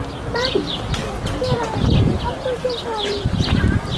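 Birds chirping over and over in quick short calls, with faint murmured voices and a few soft low knocks underneath.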